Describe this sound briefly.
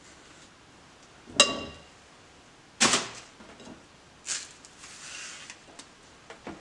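Kitchen handling noises.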